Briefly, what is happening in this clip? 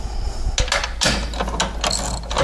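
Steel nuts being undone and spun off the motor-adapter studs of a stainless vertical multistage pump: irregular small metallic clicks and clinks of tool and nuts against the stud threads and cast-iron flange.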